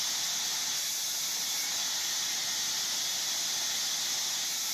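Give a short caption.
Sawmill machinery running with a loud, steady hiss that does not pause or change.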